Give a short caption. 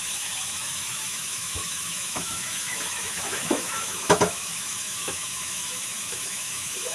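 Scattered light clinks and knocks of metal kitchen bowls and utensils being handled.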